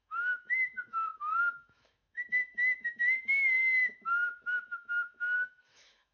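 A woman whistling a short tune through pursed lips: a few quick gliding notes, then a longer wavering note, then a run of short repeated lower notes, with breath heard between them.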